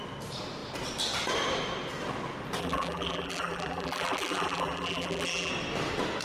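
Badminton rally: rackets striking the shuttlecock several times, with court shoes squeaking on the wooden floor, in an echoing sports hall.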